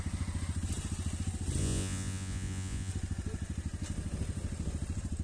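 Small motorcycle engine idling close by with a rapid, even pulse. A faint rise in pitch about one and a half seconds in as another motorcycle revs and rides off.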